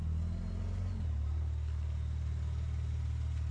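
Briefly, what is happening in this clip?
Toyota Supra's engine running.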